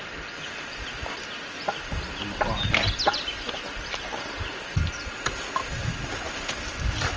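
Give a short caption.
Countryside ambience: small birds giving many short, high, falling chirps over a steady hiss, with a few dull low thumps from movement nearby.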